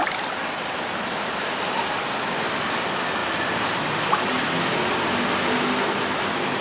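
Steady rush of water in a fish tank, with brief splashing just after the start as a hand and a large fish stir the water.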